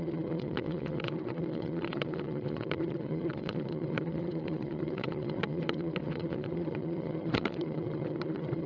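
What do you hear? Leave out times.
Bicycle riding noise from a bike-mounted camera: a steady hum of tyres rolling and wind, broken by frequent sharp rattling clicks from bumps.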